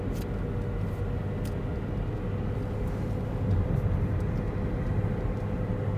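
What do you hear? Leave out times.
Car cabin noise while driving: a steady low rumble of tyres and engine with a faint hum over it.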